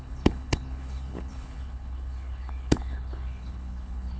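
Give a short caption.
A few sharp single taps at uneven intervals, about five in all, like heavy raindrops landing on the canopy of a fishing umbrella. A steady low hum runs underneath.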